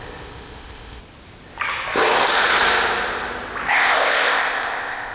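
Water in the pool at the bottom of a well being splashed and sloshed in three surges about two seconds apart, each starting suddenly and trailing off.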